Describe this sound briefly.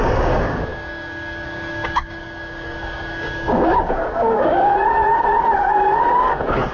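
Electric RC monster truck motors whining up in pitch again and again as the trucks accelerate, over a loud rushing noise.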